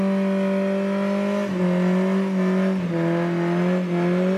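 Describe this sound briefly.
Nissan 240SX's engine held at high revs through a burnout, its pitch rising and dipping again and again as the throttle is worked, with the spinning rear tyres screeching.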